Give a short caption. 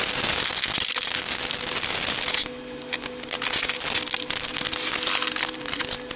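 Clear plastic wrapping crinkling and tearing as it is pulled off the bandsaw stand's painted metal legs, in bouts.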